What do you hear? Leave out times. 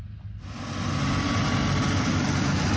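A low engine hum.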